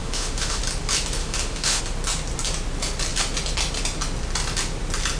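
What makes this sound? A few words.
tape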